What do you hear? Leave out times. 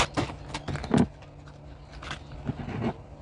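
Clear plastic refrigerator trays and fittings knocking and clattering as they are handled, taken out and set down, in a series of separate sharp knocks.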